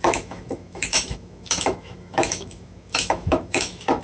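Metal fork mashing avocado in a ceramic bowl, its tines clicking and scraping against the bowl in an irregular series of taps, roughly two a second.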